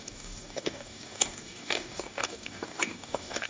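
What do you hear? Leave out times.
A person chewing a mouthful of Adjarian khachapuri, cheese-filled bread: a run of many small, wet mouth clicks and smacks.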